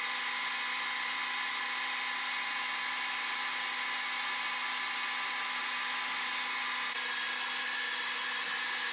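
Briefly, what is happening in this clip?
Metal-turning lathe running with a steady whine of several fixed tones as a boring bar bores out an aluminium part.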